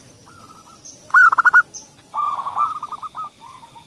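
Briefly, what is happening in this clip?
Zebra doves (perkutut) calling: short coos and rapid stuttering trills.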